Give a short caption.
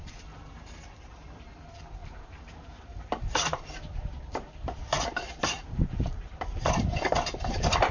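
Hand scraping of a hardwood block with a small metal blade, in quick repeated strokes.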